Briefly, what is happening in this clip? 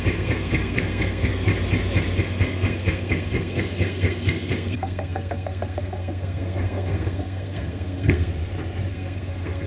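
An engine running with a fast, steady pulsing beat over a low hum.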